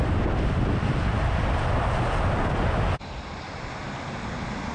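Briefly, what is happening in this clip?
Wind buffeting an action camera's microphone over rushing surf.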